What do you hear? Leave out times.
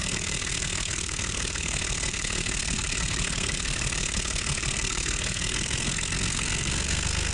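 Tractor engine running steadily with a rhythmic chug.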